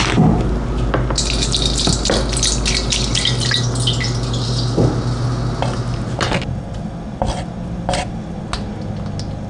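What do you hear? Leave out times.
Liquid poured from a plastic bottle into a large stainless steel mixing bowl.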